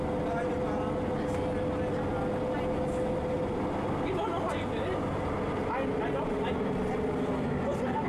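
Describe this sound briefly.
Interior of a 2015 Nova Bus LFS city bus under way: steady drone of the drivetrain and road noise, with a constant whine running through it.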